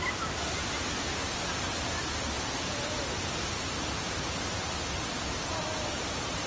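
Loud, steady rush of water from Hogenakkal Falls on the Kaveri river, running high with floodwater after heavy rain. Faint distant voices under it.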